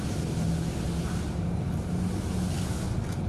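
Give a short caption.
Steady low rumble and hiss of background noise.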